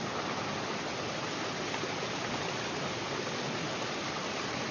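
Small garden waterfall cascading over rocks: a steady rush of falling water.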